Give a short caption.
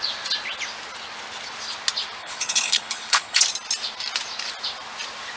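Scattered light ticking and patter of raindrops on a greenhouse's plastic film.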